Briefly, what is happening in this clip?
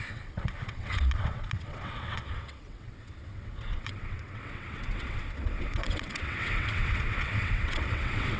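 Snowboard riding down through deep powder, heard from a helmet-mounted action camera: a rush of wind and snow hissing under the board.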